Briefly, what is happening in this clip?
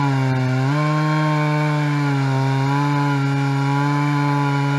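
Stihl 660 two-stroke chainsaw running at full throttle while ripping lengthwise through a log on a chainsaw mill.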